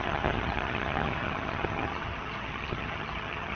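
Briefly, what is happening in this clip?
Outdoor ambience: a steady low rumble with scattered short bird chirps and calls.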